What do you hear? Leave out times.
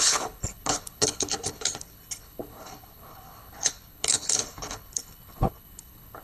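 Faux fur and a wire lampshade being handled by hand.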